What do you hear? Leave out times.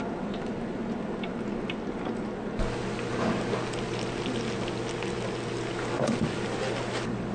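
Deep-fryer oil sizzling steadily with scattered small crackles, and a few sharp knocks.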